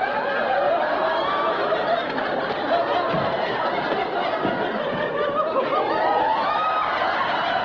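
Audience laughing steadily throughout, many voices overlapping in one continuous wave of laughter.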